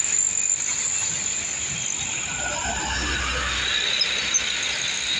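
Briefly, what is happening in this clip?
Heavy trucks running on the road: a low engine rumble with a steady high-pitched whine and hiss.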